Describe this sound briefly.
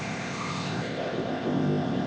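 Automatic car wash heard from inside the car.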